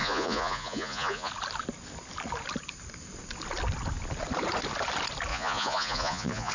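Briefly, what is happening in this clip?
A hooked trout splashing and thrashing at the surface of the creek as it is played in on the line.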